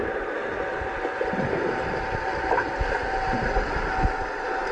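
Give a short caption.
Underwater hockey play heard from under the water.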